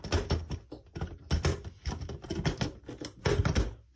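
Plastic Lego boat model being handled and moved about on a table: a run of irregular clicks and knocks of plastic pieces, loudest in a short cluster near the end.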